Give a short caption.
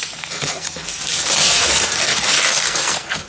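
Printed gift-wrapping paper crinkling and rustling loudly as it is pulled off a cardboard box and crumpled, in uneven surges with no pause.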